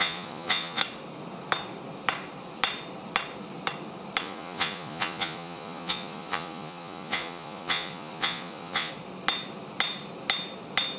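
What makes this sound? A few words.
hammer and anvil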